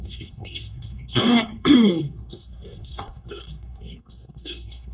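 A woman clearing her throat twice in quick succession, about one and a half seconds in, each rasp sliding down in pitch. Her throat is scratchy from a cold that she is almost sure is flu.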